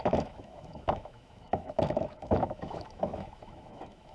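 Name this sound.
canoe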